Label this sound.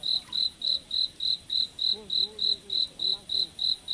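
cricket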